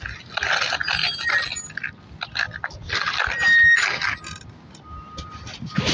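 Electric scooter's brakes squealing and scraping in several harsh bursts with thin high squeal tones, the loudest just before the middle, then a brief faint whistle and another burst near the end. It is a brake squeal that the rider has tried to fix without success.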